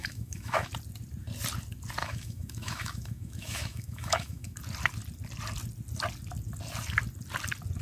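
Hands squishing raw chicken pieces through a wet yogurt-and-spice marinade: irregular wet squelches and slaps, about two or three a second.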